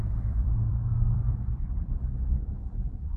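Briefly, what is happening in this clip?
Steady low rumble inside a Škoda Fabia's cabin.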